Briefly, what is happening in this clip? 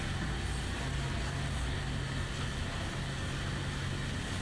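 Steady low boat-engine drone over wind and water noise.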